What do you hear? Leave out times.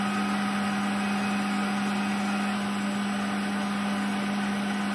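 CNC vertical mill-turn machine running steadily while milling holes in a large metal ring: an even machine hum with a strong steady low tone and fainter steady tones above it, unchanging throughout.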